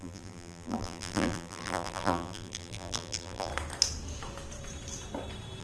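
A cat playing around a cardboard cat house on a stone floor makes scattered light taps and clicks. About three and a half seconds in there is one sharper click with a short high ring.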